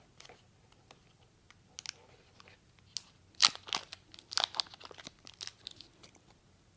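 The wrapper of a small cheese portion being worked open by hand: irregular crinkling and tearing crackles, the loudest about three and a half seconds in.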